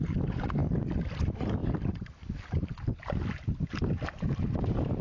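Water splashing and a net rustling as a large fish thrashes while being scooped into a hand landing net, with irregular sharp splashes over heavy rumbling handling and wind noise on the phone microphone.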